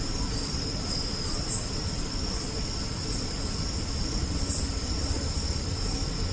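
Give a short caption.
Steady high-pitched insect chirring.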